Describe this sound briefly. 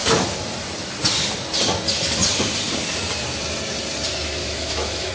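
Semi-automatic kitchen towel bag packing machine running, with irregular clacks and knocks from its moving parts and repeated short hisses of air from its pneumatic cylinders.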